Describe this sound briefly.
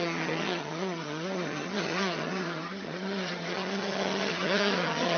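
Motocross dirt bike engines racing on a dirt track, revving hard with the pitch rising and falling again and again as the riders work the throttle, more than one engine heard at once.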